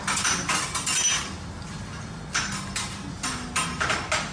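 Teppanyaki chef's metal spatula and utensils striking the steel griddle: a quick run of ringing metal clangs over the first second and a half, then several more spaced out.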